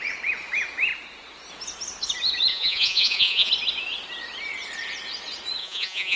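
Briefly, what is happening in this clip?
A chorus of small birds chirping and trilling, several songs overlapping in bursts of fast repeated high notes.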